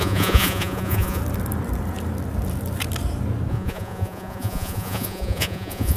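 Crisp fried masa quesadillas crackling and crunching as they are torn apart by hand, over a steady low rumble.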